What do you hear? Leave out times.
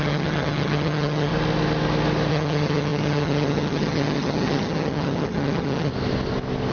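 Powered parachute's engine and propeller droning steadily in flight.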